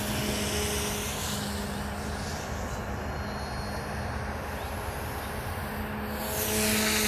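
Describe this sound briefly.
OMP Hobby M1 electric RC helicopter flying: a steady rotor and motor hum, with a whoosh of the blades that swells as it comes close.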